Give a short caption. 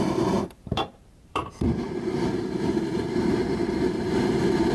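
Handheld gas torch flame hissing steadily while it is held to diesel and used oil to light a DIY waste-oil burner.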